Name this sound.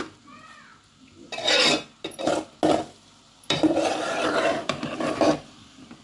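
spoon stirring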